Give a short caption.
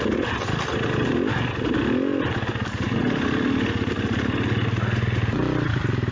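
KTM 250 enduro motorcycle engine heard up close, running at low speed with the throttle repeatedly opened and closed, so the revs rise and fall, as the bike is worked over rocks in a creek bed.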